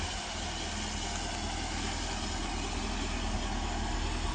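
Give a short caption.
2021 Jaguar F-Type R's supercharged 5.0-litre V8 running at a steady idle.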